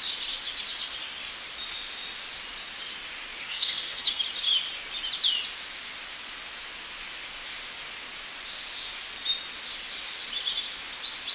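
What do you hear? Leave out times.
Small birds chirping and twittering: many overlapping high, quick calls and short trills over a faint steady background hiss.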